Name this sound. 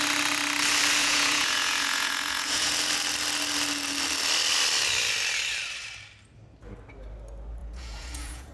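power drill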